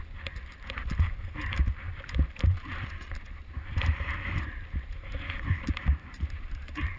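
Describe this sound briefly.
Sliding downhill through powder snow on a GoPro held close to the snow: a steady hiss of snow with frequent, irregular thumps and knocks as the camera is jolted over the bumps.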